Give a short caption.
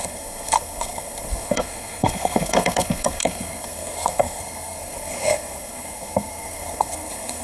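Numbat scratching in dry soil and leaf litter.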